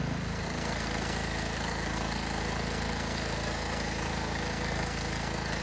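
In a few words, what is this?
lawn tractor engine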